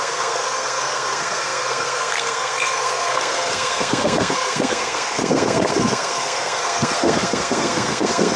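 Steady whirring hum of a running machine, with a single light tap about two seconds in.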